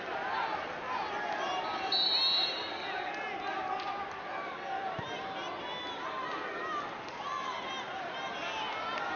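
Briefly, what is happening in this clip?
Crowd babble in a large arena: many overlapping voices of spectators and coaches around the wrestling mats, at a steady moderate level.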